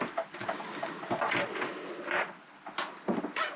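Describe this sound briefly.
Hands handling a ribbon cable's wire ends and a Raspberry Pi Zero board: irregular clicks, taps and rustling.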